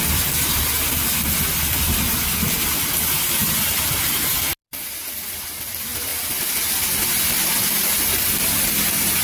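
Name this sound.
frying food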